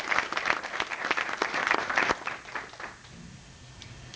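Audience clapping, dying away about two and a half to three seconds in to quiet room noise.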